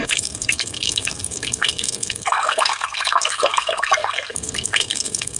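Coolant from a PC custom water-cooling loop draining through a tube into a plastic bottle: irregular drips and small splashes of liquid.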